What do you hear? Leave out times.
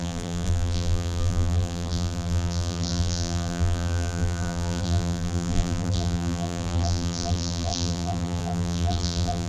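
Outdoor wildlife ambience.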